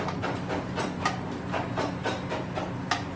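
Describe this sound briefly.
A long metal chef's spoon knocking and scraping against an aluminium frying pan, stirring whole spices frying in hot vegetable ghee.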